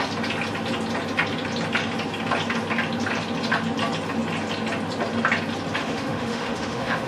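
Oil sizzling steadily with a dense crackle of small pops, the sound of vegetables deep-frying, over a faint steady hum. It stops abruptly near the end.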